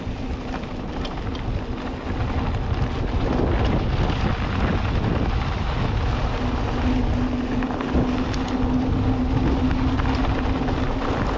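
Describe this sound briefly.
Wind rushing over the microphone of a mountain bike descending fast on a dirt road.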